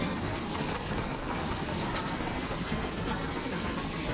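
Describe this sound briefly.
Steady rush of wind on the microphone over the running noise of a passenger train moving at speed, heard from an open coach door or window.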